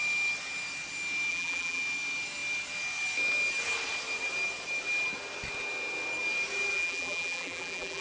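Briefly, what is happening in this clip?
STIHL SEA 20 battery-powered handheld vacuum running continuously with its trigger locked on: a steady high motor whine over the hiss of air through the unit.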